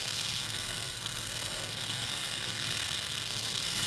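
MIG (gas metal arc) welding with a small portable fume-extraction blower running: a steady hiss with a low hum underneath.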